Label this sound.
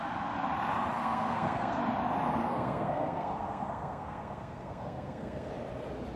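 light aircraft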